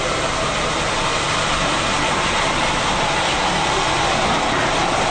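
Steady mechanical running noise of café machinery, a constant hum with a hiss over it that does not pause.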